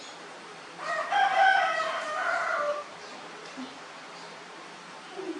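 A rooster crowing once, a single call of about two seconds starting a little over half a second in.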